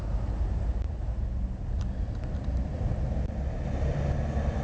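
Motorcycle engines running at low revs in a steady low rumble that grows a little fuller near the end.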